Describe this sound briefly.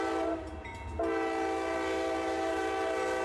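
Freight locomotive's air horn ends its crossing signal.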